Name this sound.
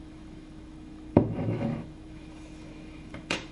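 mug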